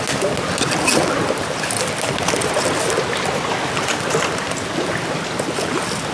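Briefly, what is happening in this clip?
Small wood campfire crackling, with a few sharp pops.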